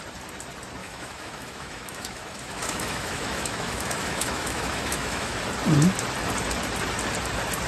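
Steady rain falling, heavier from about two and a half seconds in. About five and a half seconds in there is one brief low sound that dips and rises in pitch.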